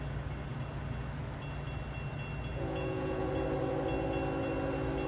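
Diesel freight locomotive air horn sounding one long chord, starting about three seconds in, over the low rumble of the train. A grade-crossing warning bell dings steadily and quickly throughout.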